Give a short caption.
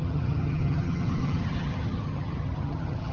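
Street traffic.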